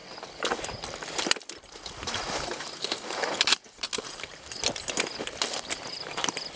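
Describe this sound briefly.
Footsteps crunching and scuffing over rocky, gravelly ground with dry grass, in uneven steps.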